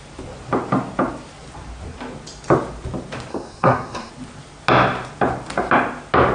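Wooden rolling pin rolling out bread dough on a wooden board, knocking on the board in a string of irregular wooden knocks, the loudest few about four and a half to six seconds in.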